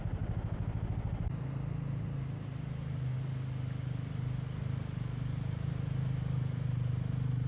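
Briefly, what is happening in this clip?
Motorcycle engine running at low speed under the rider, a steady low drone whose pitch shifts a little with throttle on a rough dirt track.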